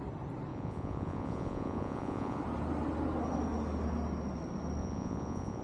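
City street traffic noise: a steady hum of passing vehicles, with a low engine rumble swelling in the middle and a thin high whine coming in about halfway through. Voices murmur in the background.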